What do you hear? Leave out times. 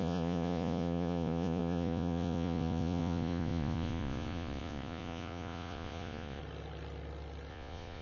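Agricultural crop-spraying plane's engine and propeller droning steadily as it flies low over fields.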